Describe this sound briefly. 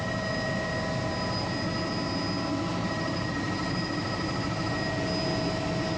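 Helicopter in flight, heard from on board: loud, steady engine and rotor noise with an unchanging high-pitched whine over it.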